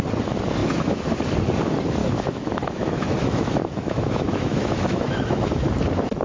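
Wind buffeting the microphone over the steady wash of choppy sea water around a sailboat under way.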